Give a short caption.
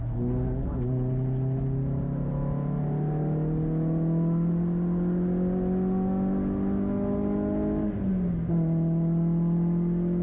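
Renault Clio 182's 2.0-litre four-cylinder engine, with a cone filter intake, heard from inside the cabin under hard acceleration.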